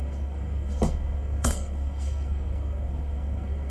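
Two sharp keystrokes on a computer keyboard about half a second apart, the second louder, sending a typed message, over a steady low electrical hum.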